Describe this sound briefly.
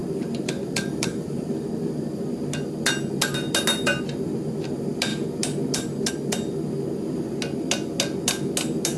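Hand hammer striking red-hot 3/8-inch steel rebar on a block anvil, folding it over into a loop.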